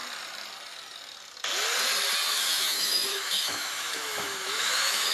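Angle grinder spinning down with a falling whine. About one and a half seconds in it starts up again with a rising whine and runs steadily. Near the end its pitch sags and recovers as it bites into the rusted steel of a scooter exhaust elbow pipe.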